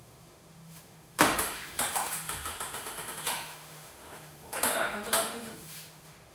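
Table tennis ball clicking off paddles and the table during play: a sharp click about a second in, a run of lighter, quicker clicks after it, and another cluster around four and a half seconds in.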